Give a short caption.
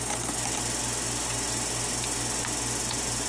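A steady low hum with a fast, even pulsing, and a few faint light clicks scattered through it.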